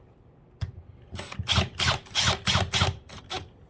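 Cordless drill driving a longer replacement screw through a trailer window ring into a drilled-out hole. There is one click about a second in, then a run of short pulses about four a second, lasting about two seconds.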